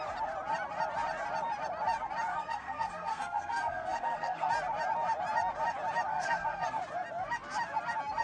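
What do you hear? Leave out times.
A large flock of Canada geese honking without pause, many calls overlapping into a dense, loud chorus.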